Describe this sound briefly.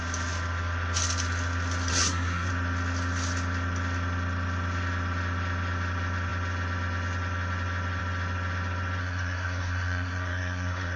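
A PC with an Ig-Max 1607 500W power supply switched on: a click.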